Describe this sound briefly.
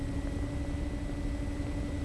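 Twin electric motors and propellers of a MyTwinDream FPV model plane humming steadily in flight, heard from the onboard camera over a low wind rush.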